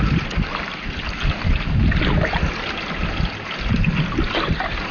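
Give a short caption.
Canoe paddling in the rain: paddle strokes and water splashing and trickling along the hull, with irregular low rumbles.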